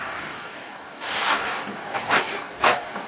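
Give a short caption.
Steady outdoor background noise.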